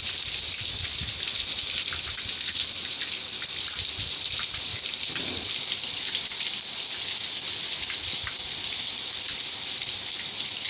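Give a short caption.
Car wash water spray pelting steadily, a constant hiss scattered with spattering drips.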